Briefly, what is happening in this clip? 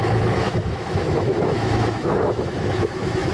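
A JSW Nikko BH45 tracked excavator's engine runs continuously while the boom and bucket are worked, its level rising and falling as the machine is loaded.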